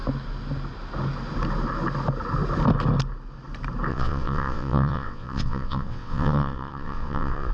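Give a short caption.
Kayak paddle blades splashing with each stroke and whitewater rushing around the boat as it runs a river rapid.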